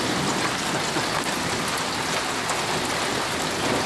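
Steady rain falling on pavement and lawns, an even hiss with no thunder standing out.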